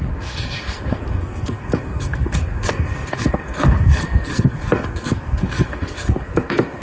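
Kitchen knife chopping onion on a thick wooden chopping board: quick, uneven knocks of the blade against the wood. About three and a half seconds in, a heavier dull thud as dough is turned out of an enamel bowl onto a wooden board.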